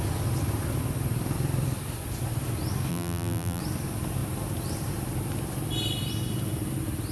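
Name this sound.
engine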